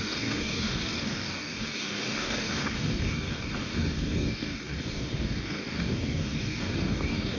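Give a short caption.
Mountain bike rolling down a dirt singletrack: steady tyre noise on dirt and loose stones with wind rushing over the microphone, sprinkled with small rattles and knocks from the bike going over bumps.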